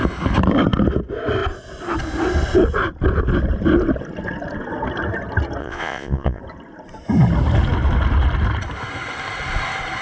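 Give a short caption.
A scuba diver breathing through a regulator underwater: a hiss on each inhale and a rush of bubbles on each exhale, about four slow breaths.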